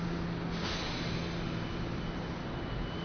from the station hall, walking to the station platform